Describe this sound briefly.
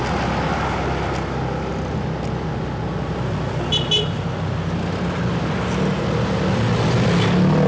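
Motorcycle engine running while riding in slow, heavy road traffic, with the surrounding traffic's steady noise.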